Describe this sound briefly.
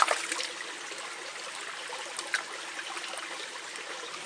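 Shallow stream trickling steadily over rocks, with scattered clicks and knocks of oyster shells being handled in the water.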